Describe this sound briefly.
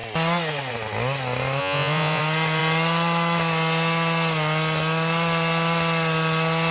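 Gasoline chainsaw at high revs cutting into a pine stump.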